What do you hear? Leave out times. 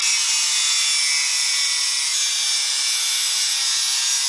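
An electric power tool runs with a steady whine that wavers in pitch.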